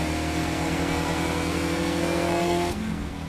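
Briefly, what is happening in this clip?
Spec Racer Ford Gen2's four-cylinder engine heard from inside the open cockpit at race pace.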